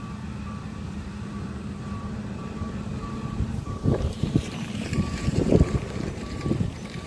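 A vehicle reversing alarm beeping evenly, about two beeps a second, over the steady low hum of farm machinery running. From about halfway through, louder uneven rumbles come in.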